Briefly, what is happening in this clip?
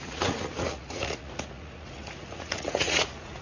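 Brown kraft-paper wrapping rustling and crinkling in irregular bursts as it is handled, its blue tape pulled off and the paper lifted away.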